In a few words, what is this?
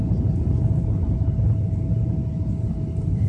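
jet engine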